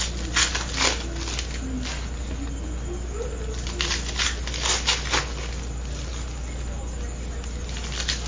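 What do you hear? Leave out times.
Trading-card hobby packs being handled and torn open.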